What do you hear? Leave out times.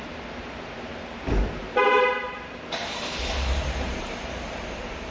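Two thumps.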